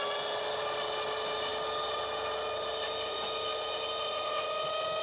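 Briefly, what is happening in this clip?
Mafell electric insulation saw running at steady speed while its blades cut through wood-fibre insulation board.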